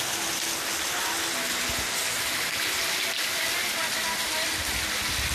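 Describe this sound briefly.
Heavy rain falling steadily on pavement and open water, a dense even hiss.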